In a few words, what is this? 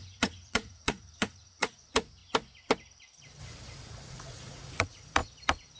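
knife chopping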